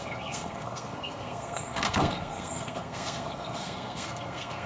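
A single sharp thud of a front door about two seconds in, over a quiet background with a few faint high chirps.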